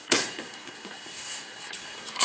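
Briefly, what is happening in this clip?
Cardboard shipping box being handled and its top flaps opened: rustling and scraping of cardboard with two sharp knocks.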